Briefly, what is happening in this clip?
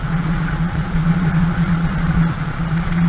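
A 4x4's engine running steadily at low revs as the vehicle crawls along a rough dirt track.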